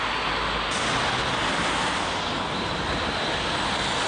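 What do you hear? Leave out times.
Street traffic at a tram junction: cars driving past and an articulated E-class electric tram running by on its rails.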